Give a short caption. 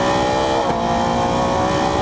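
Renault Clio R3 Maxi rally car's naturally aspirated four-cylinder engine at full throttle, heard onboard.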